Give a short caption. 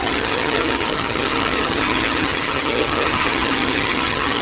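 Hand-held hair dryer running steadily while hair is blow-dried.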